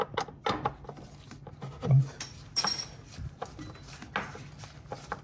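Irregular clicks and taps of a plastic under-cabinet LED light fixture being handled and screwed by hand onto its mounting screws, with a brief scrape about two and a half seconds in and a sharp click a moment later.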